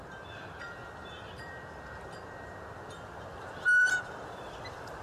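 Blue jay imitating a red-tailed hawk's scream in an outdoor field recording with steady hiss, faint high calls, and one short, loud call about three and a half seconds in.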